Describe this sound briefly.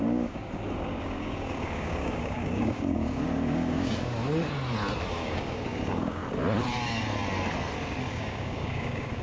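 Off-road dirt bike engine running hard on a forest trail, its pitch rising and falling again and again with the throttle as the rider works through the single track.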